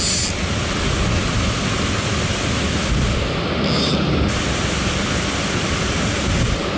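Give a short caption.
Steady rush of water from a small waterfall pouring over a low weir into a stream pool.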